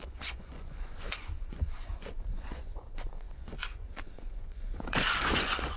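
Wooden hand blocks of a prostrating pilgrim clacking sharply three times, then scraping along asphalt for about a second near the end as she slides forward flat onto the road.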